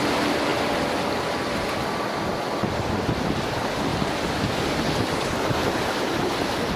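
River rapids rushing and churning around an inflatable kayak, a steady noise of whitewater with wind buffeting the microphone.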